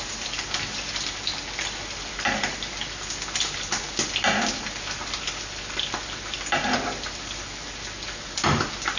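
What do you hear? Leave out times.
Eggs frying in oil in a pan, a steady sizzle, with a metal spoon clinking and scraping against the pan many times as it works the eggs.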